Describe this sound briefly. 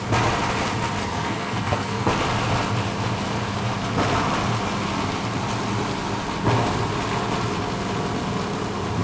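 Polyurethane foam shredder running: a steady electric-motor hum under a loud rushing of air and cutting.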